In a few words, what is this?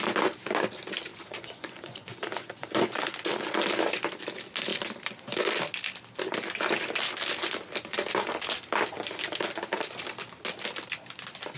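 plastic eggs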